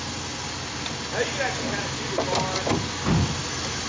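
A vehicle engine idling steadily in the background as a low hum, with faint voices and a short low thump about three seconds in.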